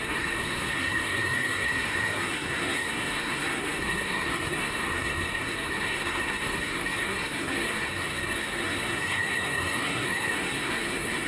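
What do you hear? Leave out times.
Caged racing kart's engine running hard at racing speed, heard loud and close from a camera mounted on the kart. Its pitch stays fairly level throughout.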